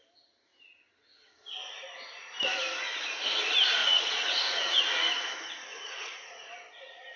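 Many small birds chirping together: faint at first, much louder from about one and a half seconds in, with a single sharp click about two and a half seconds in.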